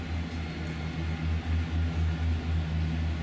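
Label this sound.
traffic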